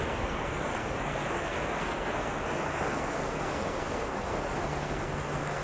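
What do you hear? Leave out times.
Steady wash of breaking surf rolling in over a shallow sandy beach, with a faint low steady hum underneath in the later part.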